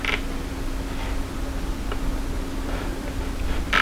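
Computer mouse clicking: two quick clicks at the start, a few faint ticks, then a sharper click at the end, over a steady low hum.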